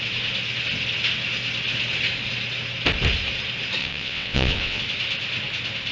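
Two sharp knocks about a second and a half apart as donkeys jostle at a metal hay feeder, over a steady high hiss and a low hum.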